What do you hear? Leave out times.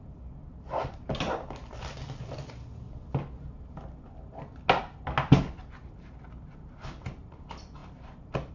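A metal Upper Deck The Cup hockey card tin and the cardboard card box inside it being opened and handled on a glass counter. Irregular clicks, knocks and short scrapes.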